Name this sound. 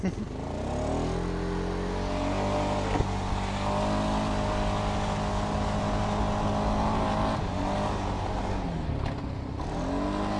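ATV engine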